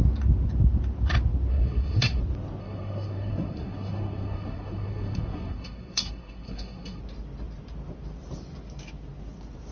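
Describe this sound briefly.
Metal typewriter parts clicking and knocking as they are handled and fitted on the carriage.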